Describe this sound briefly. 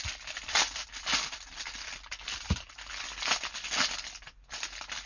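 Foil wrapper of a Bowman Draft Super Jumbo baseball card pack crinkling and tearing as it is ripped open by hand and the cards are pulled out, in an irregular run of crackles.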